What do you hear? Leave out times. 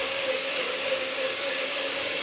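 NutriBullet personal blender running steadily, its motor whining at an even pitch as it blends fruit and water.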